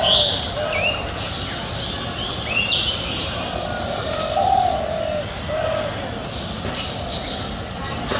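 Wild birds calling: several short, sharp high chirps, with a lower, softer call repeated a few times underneath.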